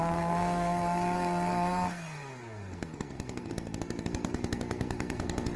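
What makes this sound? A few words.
brush cutter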